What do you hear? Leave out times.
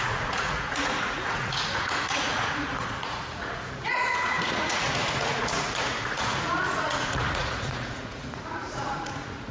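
Table tennis ball clicking off rubber bats and bouncing on the table in rallies, with voices around the hall.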